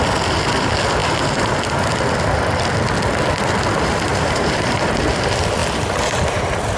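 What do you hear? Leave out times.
Bicycle rolling along a dirt and gravel path: a steady rush of tyre noise with a few light clicks and rattles.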